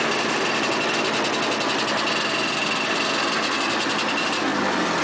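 1980 John Deere Spitfire 340 snowmobile's two-stroke engine idling steadily. Near the end its pitch falls as it slows toward a stop.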